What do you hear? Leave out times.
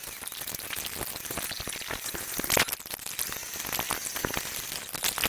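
Car interior sound from a dashboard camera, played back many times faster than it was recorded, so that the road and engine noise becomes a crackling, sizzling hiss full of quick clicks.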